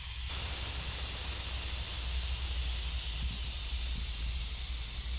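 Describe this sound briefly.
Long, steady hiss of escaping compressed air, over a low steady hum.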